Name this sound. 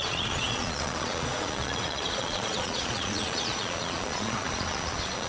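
birds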